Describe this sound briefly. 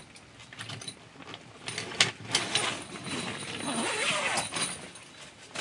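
Boat tent's bow hatch covers being handled: tent fabric and mosquito netting rustling and flapping, with scrapes and clicks, in several uneven bursts.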